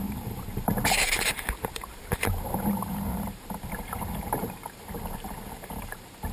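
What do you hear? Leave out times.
Kayak paddling: irregular paddle strokes with water splashing and dripping off the blades.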